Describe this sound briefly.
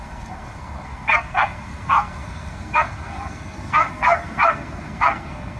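Rutting elk: bouts of short, sharp clacks and yips.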